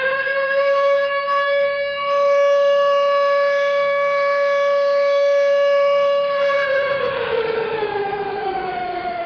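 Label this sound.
siren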